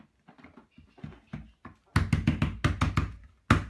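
Hands patting a paint-loaded wall-stamp template flat against a wall: faint light taps at first, then from about halfway a quick run of loud knocks, about five a second.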